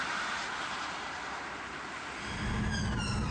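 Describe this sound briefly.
UK police vehicle sirens on an emergency run. A slow rising-and-falling wail comes first.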